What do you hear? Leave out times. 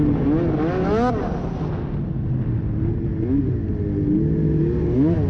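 Arctic Cat Crossfire 1000R snowmobile's two-stroke twin through a loud aftermarket GGB exhaust can, running under way with the throttle opened and eased off again and again. It gives several quick revs that rise and fall.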